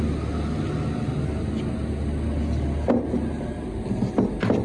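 A steady low hum, then a few sharp knocks and clicks from about three seconds in as the metal pole saw gear head and its plastic housing are handled.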